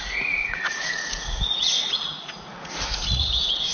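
Songbirds calling in several short, clear whistled notes at different pitches, one longer slightly falling note first, over a steady background hiss, with a couple of low thumps.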